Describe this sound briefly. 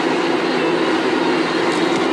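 Bobcat compact track loader's diesel engine running steadily at working speed while the loader arm works the bucket.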